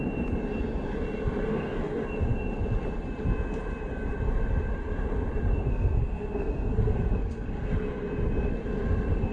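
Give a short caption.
Electric skateboard's belt-drive motors whining, the pitch drifting slowly with speed, over a steady low rumble of the wheels rolling on pavement and wind.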